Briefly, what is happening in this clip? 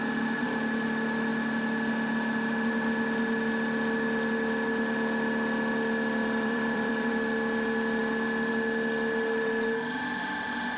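Drill press running steadily, with a constant whine, as a large Forstner bit bores into a thick wooden disc.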